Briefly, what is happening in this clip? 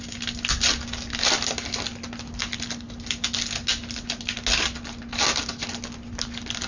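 Foil wrappers of 2019 Panini Select football card packs being torn open and crinkled by hand: a run of irregular sharp crackles and rips.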